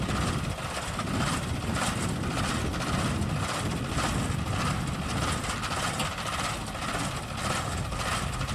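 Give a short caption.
Engine of a straw-gathering machine converted from an old combine harvester, running with a steady rhythmic clatter as its hydraulic rams lift the hopper to dump straw.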